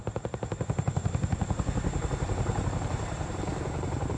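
Boeing CH-47F Chinook's tandem rotors beating in a rapid, even rhythm as the helicopter flies low. The beat is sharpest at first and evens into a steadier drone in the second half.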